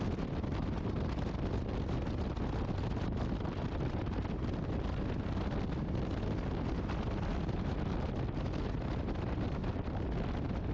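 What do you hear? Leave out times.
Steady wind noise buffeting the microphone of a moving motorcycle, with the Kawasaki VN1600 Mean Streak's V-twin engine running underneath at cruising speed.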